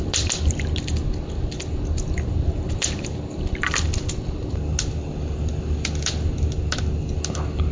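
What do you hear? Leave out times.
Wood fire crackling, with sharp irregular pops.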